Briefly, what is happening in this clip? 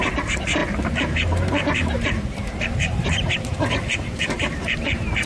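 Muscovy and Indian runner ducks calling.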